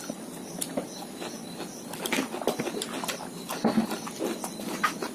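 Eating sounds: chewing and lip smacking with scattered light clicks of metal forks on plates, and one sharper clink about three and a half seconds in.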